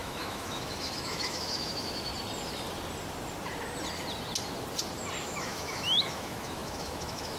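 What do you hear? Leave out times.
Birds chirping over outdoor air.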